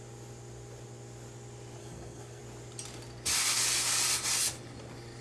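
Steam iron letting out a burst of steam onto wool suit trousers being pressed: a loud hiss lasting just over a second, starting about three seconds in.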